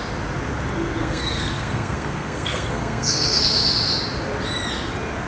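Short arched bird chirps repeating about every second and a half, with a harsh hissing buzz about a second long just past the middle, the loudest sound.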